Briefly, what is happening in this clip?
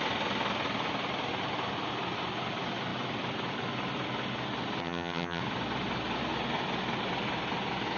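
Isuzu Elf dump truck's four-cylinder turbo-diesel engine idling steadily.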